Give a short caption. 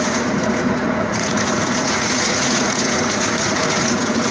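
Plastic bread bag crinkling and rustling as it is handled, over a steady low hum.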